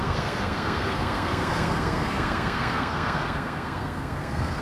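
Wind buffeting the microphone over the steady low rumble of a distant steam train running past with its carriages, with no distinct exhaust beats.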